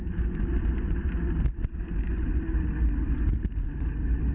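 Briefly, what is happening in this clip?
Riding noise from a bicycle, picked up by a handlebar-mounted GoPro Hero 3+: a steady, loud low rumble of wind and tyre-on-pavement vibration. It is broken by frequent sharp knocks and rattles as the bike goes over bumps and joints in the paving.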